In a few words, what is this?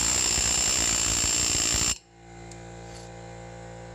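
air hammer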